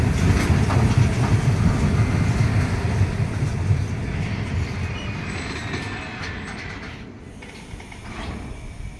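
Empty two-deck car-carrier wagons of a freight train rolling past on the rails: a steady rumble of wheels on track with occasional clicks. It grows fainter over the second half as the train moves away.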